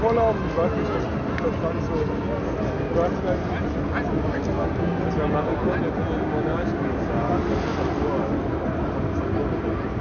berlin, skalitzer straße: 1st may soundwalk (3) - the city, the country & me: 1st may soundwalk (3)
1st may soundwalk with udo noll
the city, the country & me: may 1, 2011
Berlin, Germany, 1 May 2011, 23:35